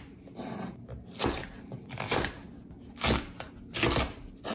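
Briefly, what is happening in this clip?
Kitchen handling sounds.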